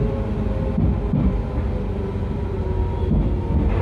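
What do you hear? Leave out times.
Tobu 10000-series EMU motor car (DC compound traction motors, field-chopper control) slowing on the approach to a station, heard from inside the car. The motor and gear whine falls in pitch as the train loses speed, over a running rumble with wheels clacking across rail joints.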